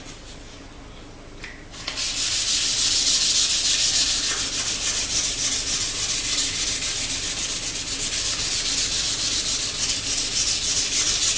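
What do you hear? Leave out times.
Dry sandpaper rubbed rapidly back and forth by hand over the hardened steel blade of a Damascus and wootz san mai kitchen knife, polishing off the black scale.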